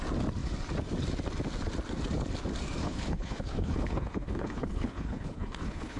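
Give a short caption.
Wind buffeting the camera microphone while riding a Giant Reign E+ electric mountain bike over a dirt trail, with a steady run of small knocks and rattles from the tyres and bike over the rough ground.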